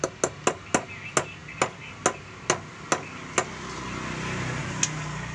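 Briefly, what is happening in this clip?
A used metal-cased diesel fuel filter rapped repeatedly against an old spin-on filter canister over a drain pan.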